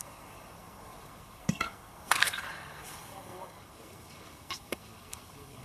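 A baseball bat hitting a pitched ball: one sharp, ringing crack about two seconds in, with a lighter knock just before it and faint ticks near the end.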